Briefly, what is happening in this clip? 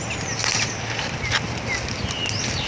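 Wood fire crackling with sharp, irregular pops.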